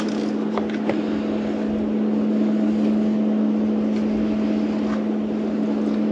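Coffee machine running with a steady electric hum, with a few faint clicks.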